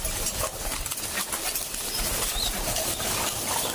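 Racing pigeons flapping and scrambling for food, with many small clicks and scuffles as pellet feed is poured from a plastic bag and pecked off a feeding board.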